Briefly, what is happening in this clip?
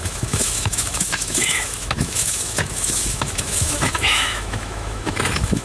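A metal-headed hand tool striking a hard, dry earth mound again and again, about ten sharp, irregular knocks as it breaks into the mound.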